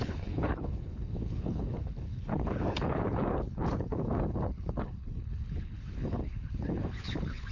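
Wind buffeting the camera microphone: a loud, continuous low rumble with irregular gusts.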